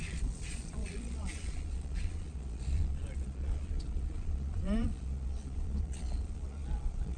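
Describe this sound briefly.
Low, steady rumble of a car's engine and tyres crawling over a slushy, snow-covered road, heard from inside the cabin, with a few knocks early on and brief calls from men outside the car.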